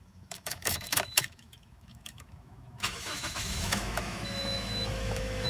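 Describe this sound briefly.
Keys clicking at the ignition of a 2010 Toyota Corolla.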